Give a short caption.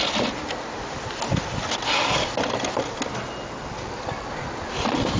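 Handling noise: scattered clicks, knocks and rustling as a gramophone and the recording camera are handled.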